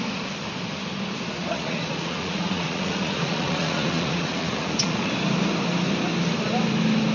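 Roadside traffic: a motor vehicle engine hum that slowly grows louder, with faint voices in the background.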